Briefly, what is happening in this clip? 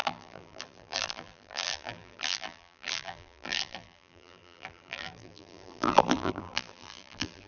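Hand socket ratchet clicking in short, irregular runs as nuts on a car battery's fittings are tightened, with scattered knocks of tools against the battery and engine bay.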